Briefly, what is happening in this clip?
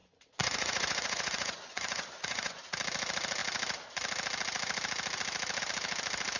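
Daytona MSK airsoft rifle firing down range.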